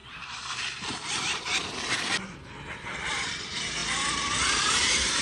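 Electric RC truck driving over loose dirt close by. Its tyres crunch and throw grit with many quick clicks, then its motor whines in a pitch that wavers and rises as it speeds up in the second half.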